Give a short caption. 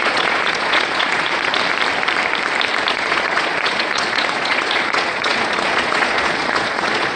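A large audience applauding.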